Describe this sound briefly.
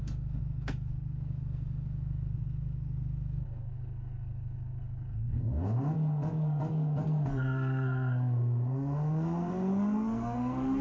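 Honda Civic EK4's B16 four-cylinder engine heard from inside the cabin.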